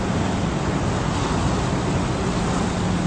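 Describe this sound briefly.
Steady rushing noise of wind and the swollen, fast-moving river.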